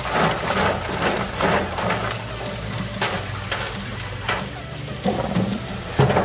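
Tap water splashing into a stainless steel bowl while gloved hands scrub a bowlful of whelks, the shells rubbing and clattering against each other and the bowl in repeated strokes, about one or two a second.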